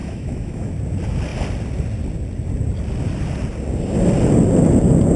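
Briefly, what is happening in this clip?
Wind rumbling on the microphone over small waves lapping at the shore.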